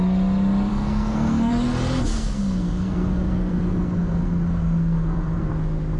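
Straight-piped, big-single-turbo 2JZ straight-six of a MKIV Toyota Supra, heard from inside the cabin, pulling briefly on light boost: the engine note climbs with a rising turbo whistle for about two seconds. At the peak the wastegates open with a short hissing rush, and the revs drop back to a steady cruise.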